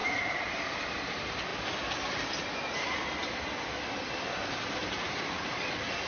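Bumper cars running around an indoor rink: a steady, loud rumble of the cars rolling and whirring over the floor, with faint high tones coming and going.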